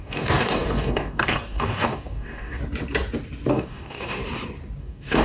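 Paper banknotes rustling as they are handled and sorted by hand: a string of short, faint crinkles and flicks, the loudest a little past five seconds in.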